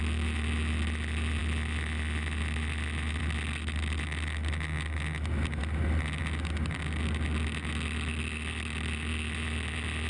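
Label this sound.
aircraft engine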